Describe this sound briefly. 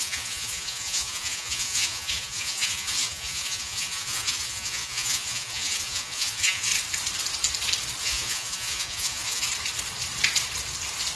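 Rain falling: a faint, steady patter made of many small drop ticks.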